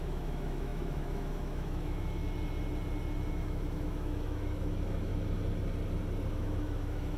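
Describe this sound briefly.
Diesel engine of a Caterpillar 305D CR mini excavator idling steadily, heard from inside the closed cab with the air conditioning blowing.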